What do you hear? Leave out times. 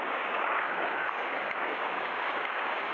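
Sea surf washing and breaking against a rocky shore, a steady rushing hiss.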